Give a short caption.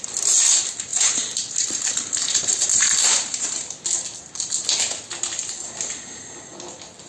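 Metal parts of an old motorcycle clinking, rattling and scraping as they are handled.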